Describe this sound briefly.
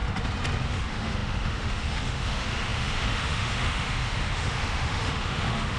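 Wind rushing over the microphone and rolling noise while riding a bicycle along a park path.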